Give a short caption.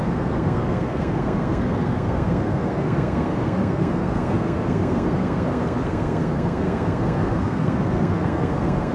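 Airplane cabin noise heard from inside: a steady, even rumble with a hiss above it, heaviest in the low range, with no distinct events.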